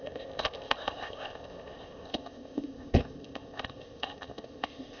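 Handling noise from a camera being fitted to a light aircraft's wing: scattered knocks and clicks, the loudest about three seconds in, over a steady low hum.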